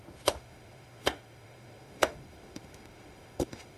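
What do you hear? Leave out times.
Kitchen knife slicing a peeled melon into chunks, each stroke ending in a sharp click of the blade against the cutting board, in an irregular series of dozens of clicks.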